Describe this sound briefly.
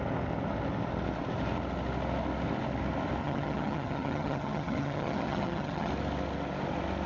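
Both piston engines of a twin-engine propeller warbird running steadily at taxi power: a continuous low engine rumble with propeller noise.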